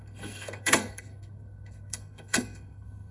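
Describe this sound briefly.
Hot-swap fan modules of an HP DL785 G5 server being tilted out of their cage: a handful of sharp plastic-and-metal clicks and knocks.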